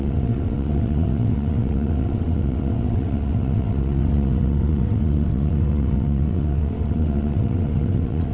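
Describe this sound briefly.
Tractor diesel engine running steadily at constant revs, pulling a tillage implement.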